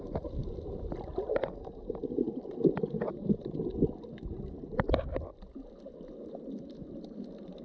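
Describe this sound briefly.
Muffled underwater sound picked up by a submerged camera while snorkelling: low rumbling water movement with scattered clicks and knocks.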